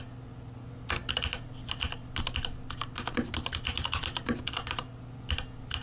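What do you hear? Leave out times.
Fast touch-typing on a Varmilo Summit mechanical keyboard: a dense run of key clacks with a few short pauses.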